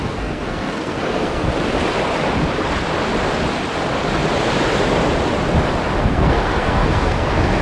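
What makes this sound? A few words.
surf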